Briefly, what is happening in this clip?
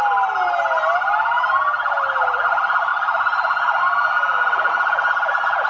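Several emergency-vehicle sirens sounding at once.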